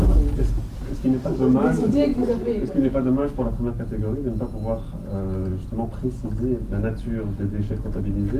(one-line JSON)
{"title": "Mont-Saint-Guibert, Belgique - Formation at the IBW center", "date": "2016-02-25 11:00:00", "description": "A training about the \"Clic-4-Wapp\" project, from the Minister Carlo Di Antonio. The aim is to evaluate the state of dirt of the Walloon municipalities. The teacher explains how to count dirts in the streets, where and why. The teacher is Lorraine Guilleaume.", "latitude": "50.65", "longitude": "4.63", "altitude": "130", "timezone": "Europe/Brussels"}